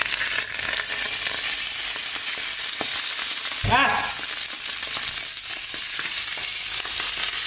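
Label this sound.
frying food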